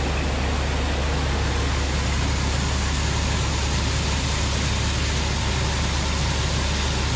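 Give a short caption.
Grain truck engine running steadily, a loud, even low drone.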